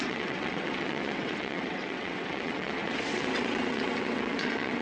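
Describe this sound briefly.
Steady running noise inside a DAF XF truck cab on the move.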